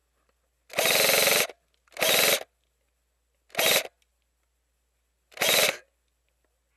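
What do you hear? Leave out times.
Airsoft electric gun firing four short bursts on full auto, its gearbox motor buzzing through each one.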